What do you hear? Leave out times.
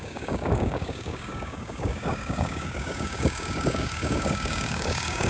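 Farmtrac 60 Valuemaxx tractor's diesel engine running under load while pulling an 18-disc harrow.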